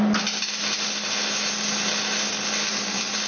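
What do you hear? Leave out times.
Arc welding on a steel truck frame: short stitch-weld beads crackling and sizzling over a steady low hum.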